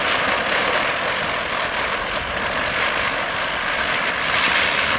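Ground spinner firework (chakri) whirling on the ground and throwing off sparks, with a steady hiss from its burning charge.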